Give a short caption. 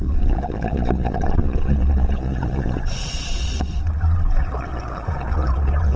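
Scuba diver breathing through a regulator underwater.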